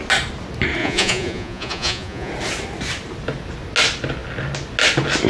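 Several scattered sharp clicks and taps of hard plastic as the coffee machine's plastic base housing is handled. The loudest comes a little past halfway.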